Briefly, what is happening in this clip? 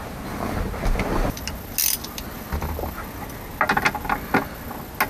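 Quarter-inch socket ratchet clicking in short runs as it backs out the small bolts holding the instrument cluster in the dash, with handling rustle before the first clicks.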